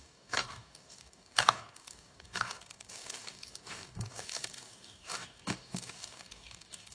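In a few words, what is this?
slime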